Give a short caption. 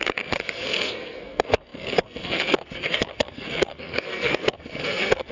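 Consumer aerial fireworks firing in quick succession at close range.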